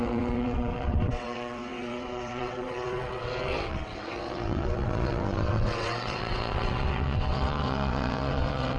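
Two large radio-controlled aerobatic planes' Desert Aircraft DA-35 gas engines droning overhead, their pitch dropping and then climbing again about halfway through as the planes change throttle and pass. Wind buffets the microphone a couple of times.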